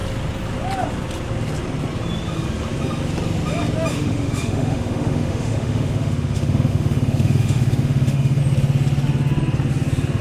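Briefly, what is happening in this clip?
Street traffic.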